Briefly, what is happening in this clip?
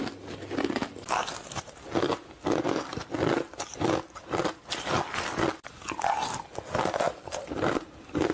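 Shaved ice being bitten off and chewed.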